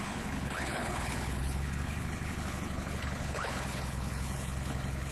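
Suzuki Escudo off-road 4x4's engine idling steadily, dying away right at the end.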